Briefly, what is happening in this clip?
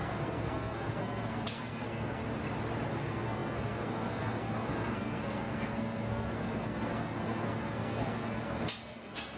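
Haas wafer production line running: conveyors and rollers give a steady mechanical hum.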